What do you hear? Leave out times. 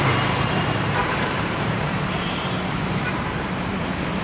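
Busy road traffic: vehicle engines running over a constant low hum.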